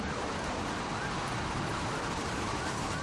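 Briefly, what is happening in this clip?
Wind rumbling on the microphone beside an open railway line.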